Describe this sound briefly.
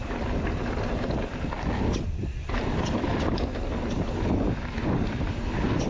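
Wind buffeting the microphone as a mountain bike rolls fast over rough rock, with many sharp knocks and rattles from the tyres and bike.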